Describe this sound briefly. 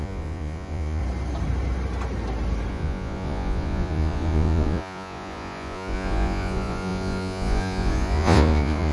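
Diesel engine of a Volvo L110H wheel loader running under load as it drives over a maize silage clamp, pushing and compacting the chopped maize.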